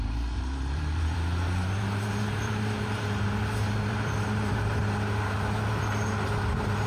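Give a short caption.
Caterpillar D6R XL bulldozer's diesel engine working hard at a steady high speed.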